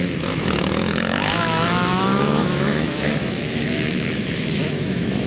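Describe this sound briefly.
Several motocross dirt bike engines racing past one after another, revving up and down as the riders work through the corner. The sound swells and fades as each bike passes.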